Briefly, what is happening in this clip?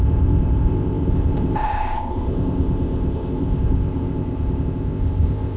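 Steady low rumble of road and engine noise inside the cabin of a 2023 Audi Q5 with its 2.0-litre turbocharged engine, slowing from about 50 to 36 mph.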